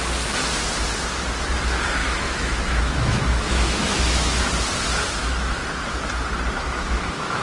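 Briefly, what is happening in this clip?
Wind buffeting the microphone over the rush of a sailing yacht's hull through rough seas.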